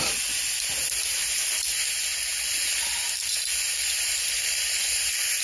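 Food sizzling in a frying pan: a steady hiss with a few faint crackles, a small cluster of them about three seconds in.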